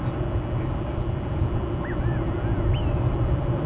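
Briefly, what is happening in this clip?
A bird calling a quick series of about six harsh notes.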